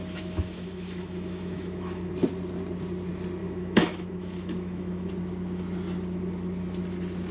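The plastic lid and hinged top of an OGO composting toilet being handled: a few light knocks and one sharp click about three and a half seconds in, over a steady low hum.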